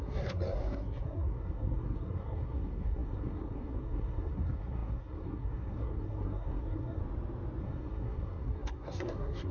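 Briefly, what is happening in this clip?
Steady road and engine noise inside a moving car's cabin.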